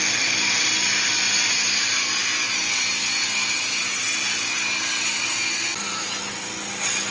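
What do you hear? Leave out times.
Makita circular saw ripping lengthwise through a long wooden plank.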